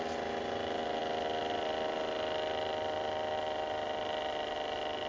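A motor vehicle engine running steadily with an even hum.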